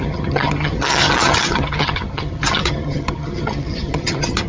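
Light clicks and taps of parts being handled on a shock absorber clamped in a vise, with crinkling of the plastic bag wrapped around it, loudest about a second in.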